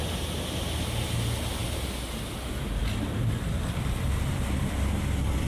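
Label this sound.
narrowboat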